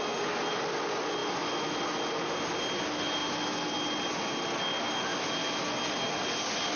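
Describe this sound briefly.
Rebar induction heating line running: a steady, loud industrial noise with a high steady tone that drops out briefly a couple of times, and lower hums beneath it.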